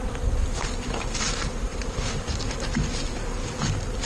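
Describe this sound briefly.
Honeybees buzzing around the hives in a steady hum.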